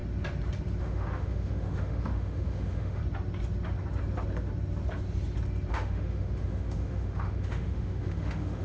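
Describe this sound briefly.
Classroom room sound: a steady low hum from the ventilation and ceiling projector.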